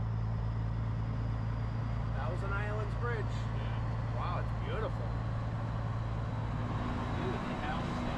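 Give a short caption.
Steady low drone of a semi truck's diesel engine at cruise, heard from inside the cab, with road and tyre noise.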